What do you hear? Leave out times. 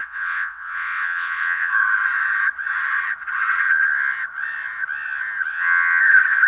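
A dense, continuous chorus of overlapping animal calls.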